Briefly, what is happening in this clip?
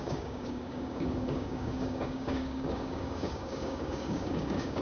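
Gakunan Railway electric train accelerating away from the station.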